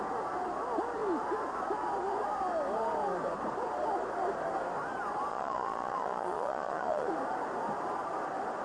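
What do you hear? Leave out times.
Game-show studio audience and contestants cheering and screaming at a jackpot win, many voices overlapping in one long unbroken din.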